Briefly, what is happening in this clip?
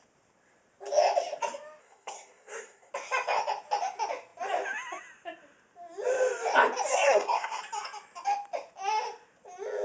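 A baby laughing hysterically in repeated bouts.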